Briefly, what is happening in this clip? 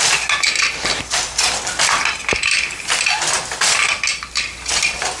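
Wooden floor loom being woven: a run of wooden knocks and clacks as the beater is pulled against the cloth, the shed is changed and a boat shuttle is thrown across, going in an uneven back-and-forth rhythm.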